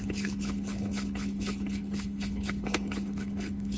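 Quick, irregular clicks and scrapes of a utensil against a small container and a saucepan, with one sharper click about three seconds in. Under them runs a steady low hum from the portable electric cooktop.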